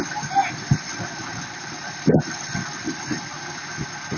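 Tractor diesel engines idling in the background, broken by irregular low thumps, the loudest a little over two seconds in.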